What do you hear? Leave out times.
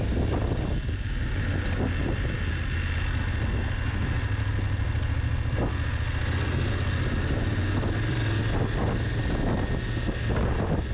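Adventure motorcycle engine running steadily under way, with wind noise on the microphone.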